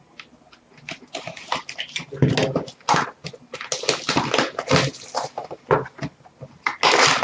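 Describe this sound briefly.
Hockey card box and its card packs being torn open and handled: irregular crinkling and tearing of wrappers and cardboard with sharp clicks.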